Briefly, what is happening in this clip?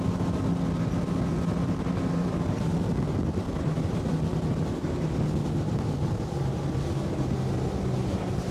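Yamaha 250 SHO V6 four-stroke outboard running steadily with the boat under way, its note rising gently now and then, over wind on the microphone and water rushing past the hull.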